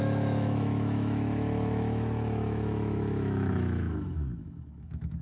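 1976 Toyota Corolla's engine revving hard and held high as the car drives out of the mud. The revs fall away about three and a half seconds in, and it runs on much quieter.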